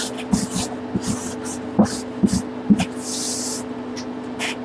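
Felt-tip marker writing on a cardboard box: a run of short scratchy strokes and one longer stroke, with a few light knocks of the box.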